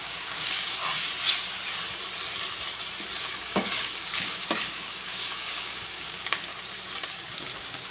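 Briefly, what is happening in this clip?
Sliced mushrooms and ground meat sizzling in a frying pan with a steady hiss.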